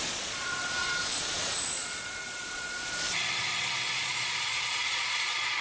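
CNC milling machine cutting a pocket into an aluminium block with an end mill: a steady, hissing grinding noise that changes in tone about three seconds in, when a low hum joins it.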